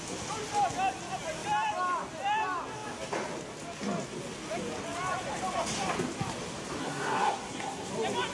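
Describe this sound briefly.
Steady rain falling with a patter, under scattered voices of players and spectators calling out through the whole stretch.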